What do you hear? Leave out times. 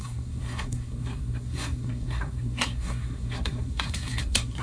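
Close-up chewing and crunching of fried chicken.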